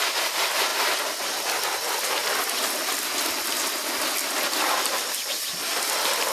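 Garden hose spray nozzle spraying a jet of water onto a waterproof fishing suit, a steady hiss of water rinsing the suit down.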